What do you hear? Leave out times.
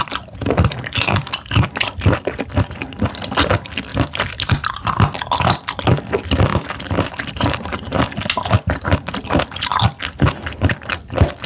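Close-miked chewing and crunching of raw seafood (horn conch, sea squirt and scallop sashimi).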